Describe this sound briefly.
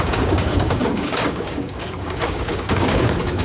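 Racing pigeons cooing in a loft, with scattered short clicks and rustles among them.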